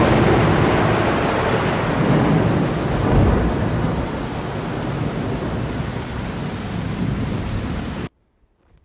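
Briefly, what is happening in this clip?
Wind buffeting the camera's microphone.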